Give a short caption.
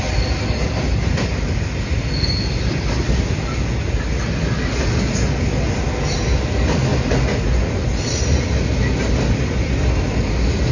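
Double-stack intermodal freight train rolling steadily past: a continuous deep rumble of steel wheels on rail with clickety-clack over the rail joints and a few brief high squeals.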